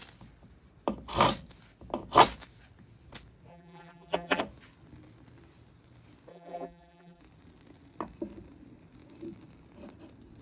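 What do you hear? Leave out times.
The spine of a Kephart bushcraft knife scraped hard down a ferrocerium rod, throwing sparks onto fatwood shavings.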